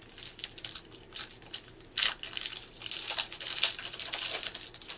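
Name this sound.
foil wrapper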